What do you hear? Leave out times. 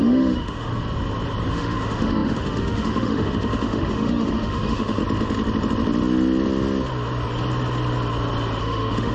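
Dirt bike engine being ridden, pitch rising and falling with the throttle.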